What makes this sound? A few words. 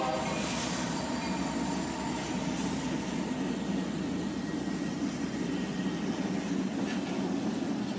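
freight train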